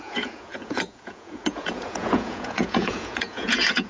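Scattered sharp metal clicks and clinks, with a quick run of them near the end, as a quick-release pin is slipped into a boom clamp's height adjuster and seated.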